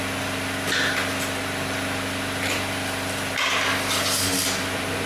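A few sharp plastic-and-metal clicks and knocks as a RAM module is unlatched and pulled from a desktop PC's motherboard slot. The loudest click comes about three and a half seconds in, over a steady hum.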